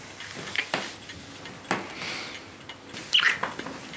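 Two people kissing: a few soft lip smacks and a breath, with the loudest smack near the end.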